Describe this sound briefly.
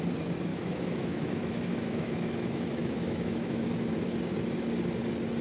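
Steady hum of running industrial machinery, a few low steady tones over an even noise.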